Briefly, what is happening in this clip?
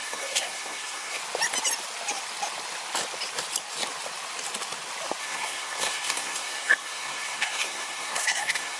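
Creek water running steadily over rocks, broken by frequent short splashes and knocks as a dirt bike is dragged and heaved about on the slick stones in the stream.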